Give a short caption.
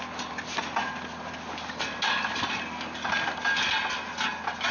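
Wooden handcart being pulled over rough ground: irregular knocks and clanks from the cart and its load.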